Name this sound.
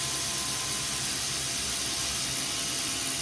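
milling machine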